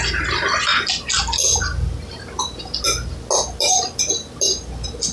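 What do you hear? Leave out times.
A metal fork clinking and scraping against a ceramic bowl while spaghetti is eaten, with wet chewing and slurping sounds between the clinks.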